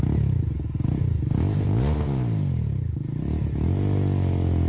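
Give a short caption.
Jawa 42 2.1 motorcycle's single-cylinder engine, freshly started and running through aftermarket silencers.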